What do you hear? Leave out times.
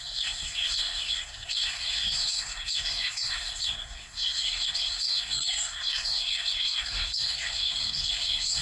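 Many small birds chirping and twittering in a dense, continuous chorus of short, high-pitched calls.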